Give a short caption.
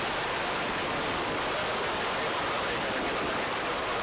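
Soyuz-U rocket's engines at liftoff and climb-out: a steady, loud rushing noise.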